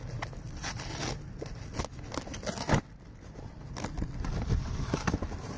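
Cardboard shipping box being torn open by hand: a run of short ripping and crackling tears of cardboard and paper, the loudest about two and a half seconds in, then a longer rough tearing stretch.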